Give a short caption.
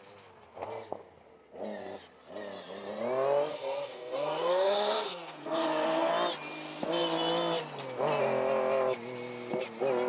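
Lancia Stratos rally car's Ferrari Dino V6 engine revving hard, its pitch rising and falling through the gears.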